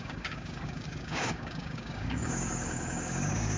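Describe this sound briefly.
Fiat Ducato van's 2.8 diesel engine heard from inside the cab, pulling away on a dirt road: its pitch rises, drops at the gear changes and climbs again, with a couple of knocks.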